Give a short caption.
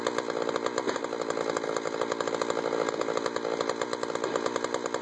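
A Jonsered 2091 two-stroke chainsaw running steadily at an even pitch.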